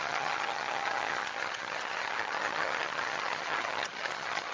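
A crowd applauding steadily, with a short whistled note about a second long near the start.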